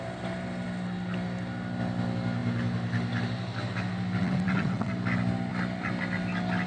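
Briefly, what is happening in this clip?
A golf cart's engine humming steadily at idle.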